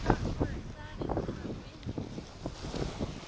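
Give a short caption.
Wind buffeting the microphone in gusts.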